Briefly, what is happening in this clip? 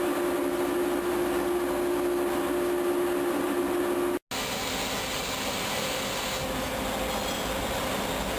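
Passenger coaches rolling slowly over station tracks and points, their wheels squealing with steady high tones over the rumble.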